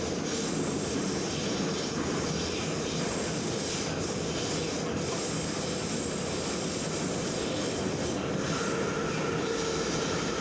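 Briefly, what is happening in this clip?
Ezh3 metro car running through a tunnel, heard from inside the car: loud, steady rumble and wheel noise with a steady whine.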